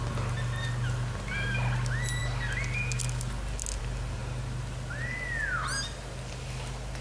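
A British shorthair mother cat and her nursing kittens: a steady low purr runs throughout, over several short high kitten mews and one longer mew about five seconds in.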